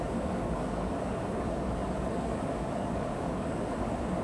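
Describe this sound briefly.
Steady in-flight cabin noise of a KC-135R tanker heard at the boom operator's station: an even wash of airflow and engine noise with a steady hum, unchanging in level.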